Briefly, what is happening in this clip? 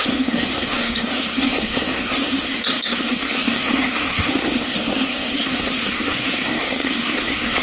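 Food sizzling in a pot over a wood fire as it is stirred with chopsticks.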